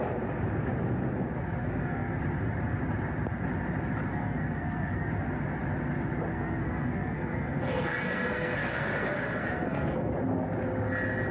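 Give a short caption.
Sawmill conveyor machinery running steadily.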